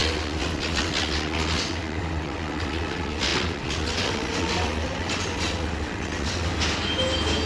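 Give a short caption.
Passenger train coaches rolling slowly into a station platform.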